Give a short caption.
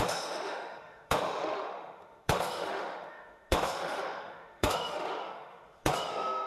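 9mm pistol firing steady aimed shots, each a sharp crack with a ring of struck steel trailing after it.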